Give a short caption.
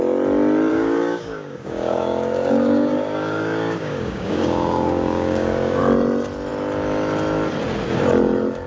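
Royal Enfield Continental GT 650's 648 cc parallel-twin engine, breathing through aftermarket headers without catalytic converters and nearly open slip-ons, pulling hard with a loud, bassy note.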